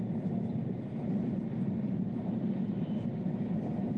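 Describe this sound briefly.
Steady low rumble of an E2-series Tohoku Shinkansen train running at speed, heard from inside the passenger cabin, with a faint high whine coming and going.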